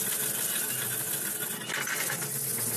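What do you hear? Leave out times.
Sandpaper rubbed by hand back and forth over a rusty steel strip from an old Royal typewriter, a steady scratchy hiss as the rust is sanded off.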